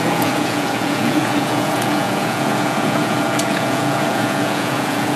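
Steady hum of kitchen machinery with a constant low tone, and three faint ticks spread through it.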